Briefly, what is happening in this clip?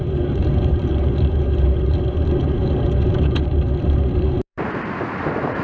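Bicycle-mounted camera riding along a road.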